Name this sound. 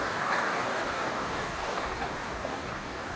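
sea waves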